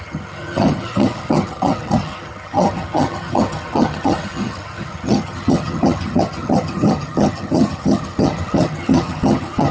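Large fabric shears cutting through crepe fabric, a steady run of snips about three a second, starting about half a second in.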